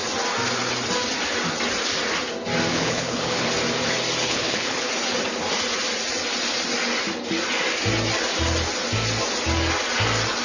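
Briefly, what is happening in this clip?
Handheld shower head spraying water onto a dog's wet coat: a steady hiss that cuts out briefly a few times.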